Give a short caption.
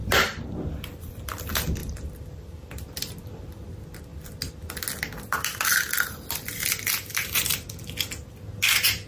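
A spatula stirring spinach into tomato sauce in a skillet, with small scraping clicks.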